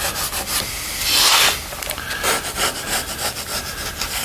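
Pencil lead scratching along a black walnut board while tracing around the edge of a wooden pattern, with one longer, louder stroke about one and a half seconds in.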